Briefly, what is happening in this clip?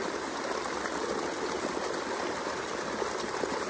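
A creek running steadily over rocks and small cascades, an even, unbroken water noise.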